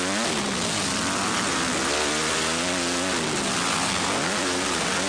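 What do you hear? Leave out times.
Motocross bike engine heard from on the bike, revving up and down again and again as the rider accelerates, shifts and backs off through the track's straights and corners, over a constant rushing noise.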